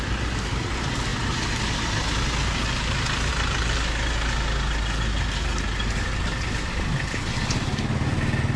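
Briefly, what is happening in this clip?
Street traffic noise dominated by a motor vehicle's engine running close by, a steady low rumble.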